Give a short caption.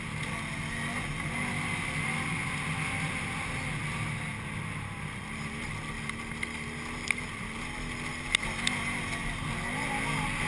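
Can-Am Renegade 800 ATV's V-twin engine running under throttle.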